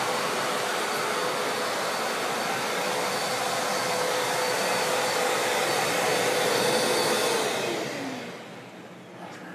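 Shop vacuum used as the track saw's dust extractor, running steadily with a whine, then shutting off about eight seconds in, its pitch falling as the motor winds down.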